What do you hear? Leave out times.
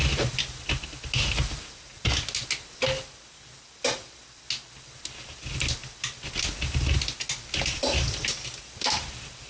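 Handheld manual can opener clicking and clacking irregularly as it is worked around the top of a Pillsbury refrigerated dough tube, struggling to cut it open.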